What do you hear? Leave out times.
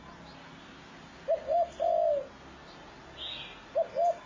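Spotted dove cooing.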